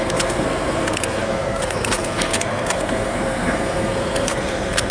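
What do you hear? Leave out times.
Scattered small clicks and ticks from handling a trout and the lure in a rubber landing net, over a steady humming tone.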